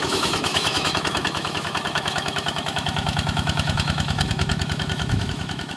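Kubota ZT140 single-cylinder diesel engine on a two-wheel walking tractor, chugging steadily with a fast, even beat as it pulls cage wheels and a plough through paddy mud.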